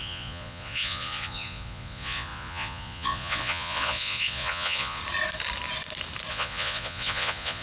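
Fenugreek and cumin seeds frying in hot oil for a tempering: a low sizzle with sharp pops and crackles that come more often from about three and a half seconds in.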